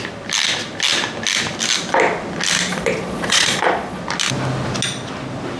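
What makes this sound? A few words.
ratchet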